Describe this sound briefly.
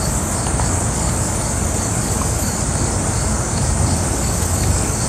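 Steady insect chorus of crickets.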